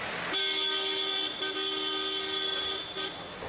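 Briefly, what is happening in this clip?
Darjeeling Himalayan Railway B-class steam tank locomotive hissing steam as it works along the track.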